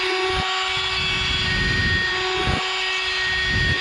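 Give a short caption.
Vonroc oscillating multi-tool running with a scraper blade, scraping silicone off a wooden board: a steady high hum, with uneven scraping noise that rises and falls as the blade is pushed into the silicone.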